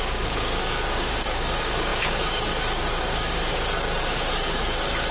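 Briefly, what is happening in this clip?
Tractor engine running steadily under load while pulling a Kverneland mounted plough through stony ground.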